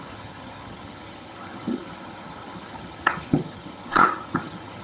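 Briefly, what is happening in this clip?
Kitchen knife cutting a red carrot on a wooden cutting board, one slow cut at a time.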